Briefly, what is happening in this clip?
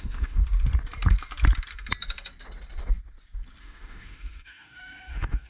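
Footsteps on dirt and rattling gear, with heavy buffeting on a head-mounted camera as the player moves, and two sharp snaps.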